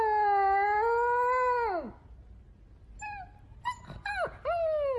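Husky-type puppy howling: a long high howl that wavers and falls away about two seconds in, then a few short yelps, then a second howl starting near the end.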